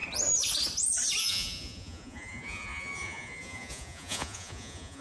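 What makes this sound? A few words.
monkey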